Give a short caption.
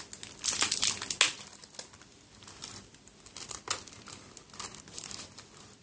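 Plastic shrink-wrap on a CD jewel case crinkling and crackling as it is handled.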